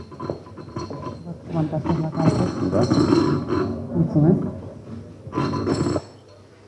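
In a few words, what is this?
voices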